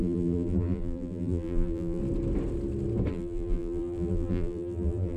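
150 hp Evinrude E-Tec two-stroke outboard running steadily at race speed, with brief knocks every second or so as the hull hits the waves.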